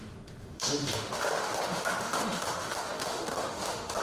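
A small group clapping, starting suddenly about a second in and going on as irregular, overlapping claps.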